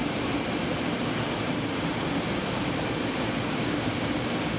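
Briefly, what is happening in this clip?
Thermwood five-axis CNC router spindle running and cutting a wooden pattern: a loud, steady whir with an even hum that does not change in pitch.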